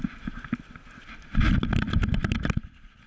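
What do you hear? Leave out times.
Collar-mounted GoPro knocking and rattling as an Irish wolfhound runs over gravel and dirt, with irregular thuds of its strides.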